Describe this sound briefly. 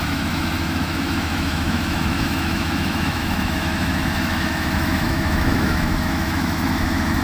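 Rice combine harvester running steadily while it cuts and threshes, a constant engine hum with a higher whine over it.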